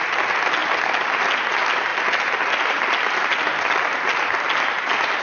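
Applause from members of parliament: many hands clapping at a steady level.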